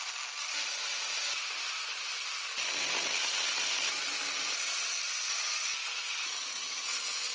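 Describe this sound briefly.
Corded electric chainsaw running and cutting into a wooden carving block: a steady high-pitched rasping noise that changes in texture several times as the cuts change.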